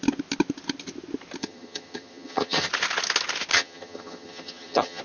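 Handling noise from a hand-built electrostatic tweeter panel on a wooden workbench: scattered light clicks, a rustling scrape about halfway through that ends in a sharp click, and a single knock near the end.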